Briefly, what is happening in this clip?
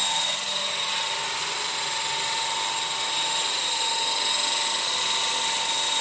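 Electric Align 550 RC helicopter, converted to 600 size, in flight: a steady high-pitched motor and gear whine over rotor-blade noise.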